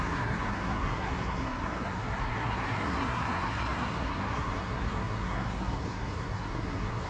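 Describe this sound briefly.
City street traffic.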